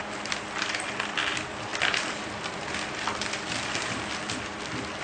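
900-piece cardboard jigsaw puzzle pieces poured from a plastic bag into a paperboard box, with many quick irregular clicks and rattles as they land, and the plastic bag crinkling.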